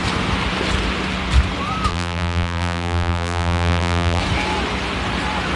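Small surf waves washing onto the beach, with wind buffeting the microphone. A faint steady low hum runs under it, and faint distant voices come through now and then.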